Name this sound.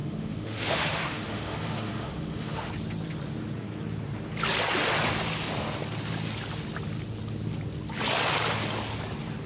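sea waves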